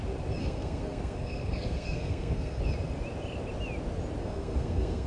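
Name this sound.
bird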